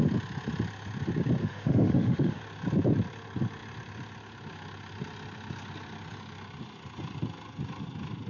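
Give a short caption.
HMT 7511 tractor's diesel engine running as it pushes soil with its front dozer blade.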